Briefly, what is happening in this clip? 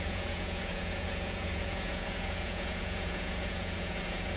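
Wood lathe motor running steadily with an even hum, turning teak.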